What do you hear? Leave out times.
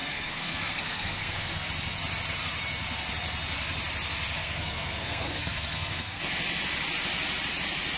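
Band sawmill running and cutting a mahogany log: a steady rushing of the blade through the wood over a low motor hum.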